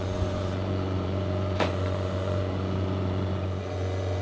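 Horizontal directional drill rig's engine running steadily, with a single sharp knock about two seconds in.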